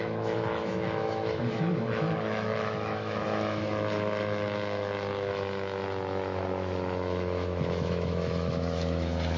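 Christen Eagle aerobatic biplane's four-cylinder Lycoming engine and propeller droning steadily as it flies past close by. The note drops in pitch over the middle of the pass.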